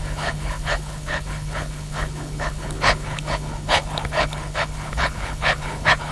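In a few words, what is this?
person panting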